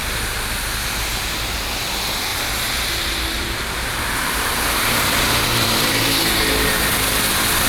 永吉, 西部濱海公路 Cigu Dist., Tainan City - Highway after rain
Traffic sound, Highway after rain
Qigu District, 西部濱海公路, May 2018